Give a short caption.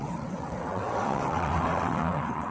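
Cars driving past a stationary tram, heard from inside the tram.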